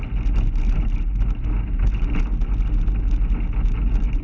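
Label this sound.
pickup truck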